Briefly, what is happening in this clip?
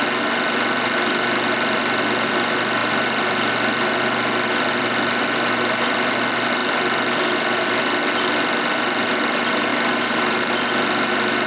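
Film projector running steadily: an even motor hum with the mechanical clatter of the film transport.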